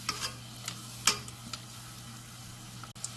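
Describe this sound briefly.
Churro dough piped around a sausage frying in oil at about 170°C.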